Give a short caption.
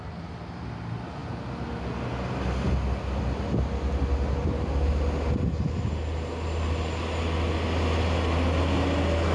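Diesel locomotive of an MBTA commuter train running with a steady low engine drone.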